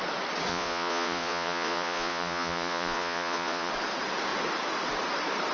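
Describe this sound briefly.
Creek water flowing steadily: an even rush with no change in level.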